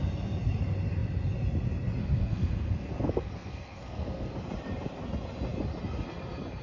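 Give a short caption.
Freight train's empty trailer flatcars rolling past on the rails, the wheels rumbling with a faint high squeal.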